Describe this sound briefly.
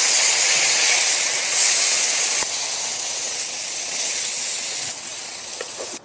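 Burger patties sizzling on a flat-top griddle.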